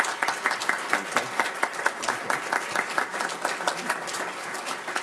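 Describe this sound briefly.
A roomful of people applauding after a speech.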